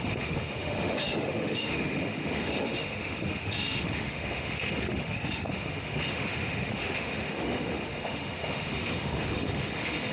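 Passenger train running along the track, heard from an open coach window: a steady rumble of wheels on rails and rushing air, with scattered sharp clicks from the running gear and track.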